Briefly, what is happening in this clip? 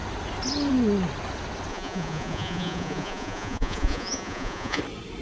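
Birds calling outdoors.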